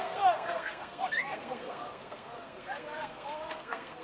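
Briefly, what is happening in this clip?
Spectators' voices calling out and talking over one another, with no clear words.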